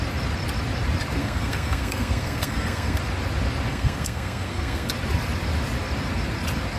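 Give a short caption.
Steady low rumbling outdoor noise throughout, with about half a dozen faint sharp clicks and smacks from eating by hand scattered through it.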